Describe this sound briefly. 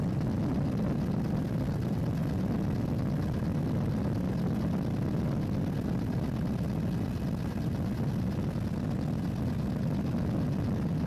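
Helicopter in steady flight, heard from aboard: a loud, unbroken rotor and engine drone with a thin high whine above it.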